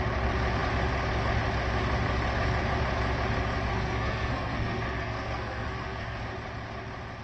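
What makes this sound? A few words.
tractor engine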